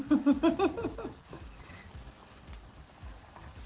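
A woman laughs briefly at the start. Then spinach and its water sizzle quietly in a skillet on low heat while a silicone spatula stirs it.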